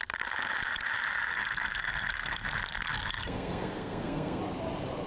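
Coffee vending machine whirring, with a dense clatter of coffee beans pouring out of it instead of a drink. After about three and a half seconds this stops and gives way to the even hubbub of a crowded hall.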